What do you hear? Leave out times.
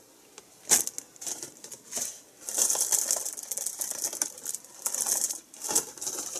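Kitchen handling sounds: scattered clicks and taps.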